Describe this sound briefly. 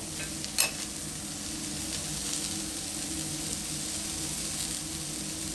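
Raw beef burger patties sizzling on a hot ribbed grill plate: a steady frying hiss.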